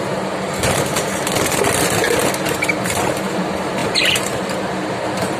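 Pet budgerigars in a cage: from about half a second in, a couple of seconds of fluttering and scrabbling, then a single short descending chirp about three and a half seconds in, over a steady background hum.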